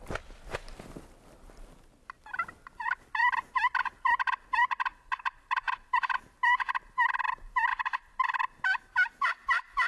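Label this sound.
turkey call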